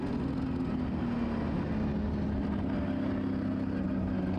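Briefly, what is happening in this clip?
Nissan S14 drift car's engine running hard under throttle, its pitch rising and falling, heard from inside the cabin.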